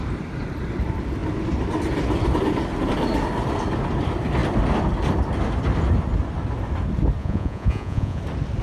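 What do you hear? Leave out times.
Busy road traffic: cars, pickups and trucks driving past on a rough, dusty road, with a vehicle horn tooting.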